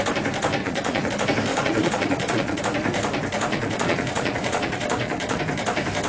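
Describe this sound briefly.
Meccano-built twin-cylinder Stirling engine running, its displacers landing at each end of their travel in a fast, steady clatter of clicks, fading gradually.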